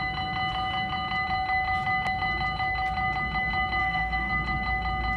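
Dutch AHOB level-crossing warning bells ringing in a rapid, even, metallic pulse as the half-barriers come down, warning that a train is approaching.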